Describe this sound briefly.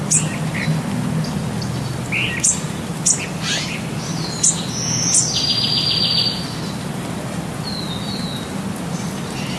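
Bird calling.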